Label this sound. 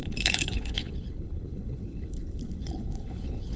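glasses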